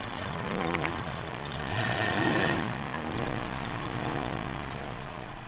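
Plymouth Road Runner's V8 held at high revs during a burnout, with tyre noise from the spinning rear tyres over the engine. The sound swells about one and a half seconds in, then fades away.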